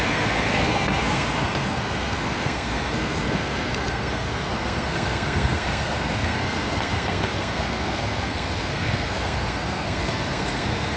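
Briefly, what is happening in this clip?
Steady city street noise: traffic on a nearby road as a continuous low rumble.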